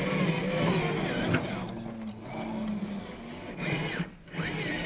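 RC scale crawler's motor and geared drivetrain whining as it drives over sand, the pitch rising and falling with the throttle, with a brief drop about four seconds in.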